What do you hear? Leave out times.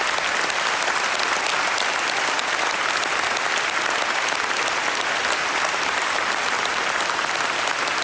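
Concert audience applauding steadily, a dense even clapping that holds at one level throughout.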